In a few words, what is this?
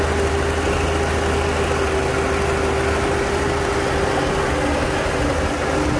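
diesel engine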